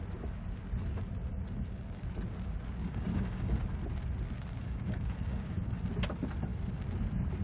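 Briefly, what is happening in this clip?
Car driving on a rain-soaked road in a thunderstorm, heard from inside the cabin.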